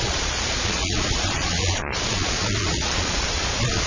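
Steady static hiss filling the recording across all pitches, with a low hum underneath.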